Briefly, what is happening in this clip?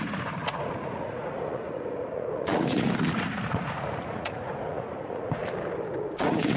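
Short-barrelled AR-15 pistols firing steel-cased .223 ammunition.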